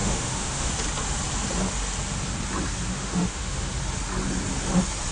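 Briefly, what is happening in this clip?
Heavy rain beating on a car's roof and windscreen, heard from inside the moving car, over the car's engine and tyres on a waterlogged road.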